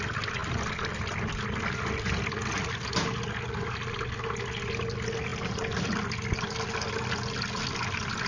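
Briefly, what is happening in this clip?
Water falling in thin streams from a row of holes in a homemade tabletop fountain's upper tray and splashing into the basin below.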